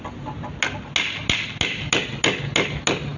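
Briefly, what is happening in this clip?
A few light clatters.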